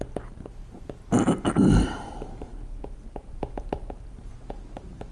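Stylus tapping and clicking on a tablet's glass screen during handwriting: many small sharp ticks. About a second in comes a brief, louder breathy noise lasting under a second.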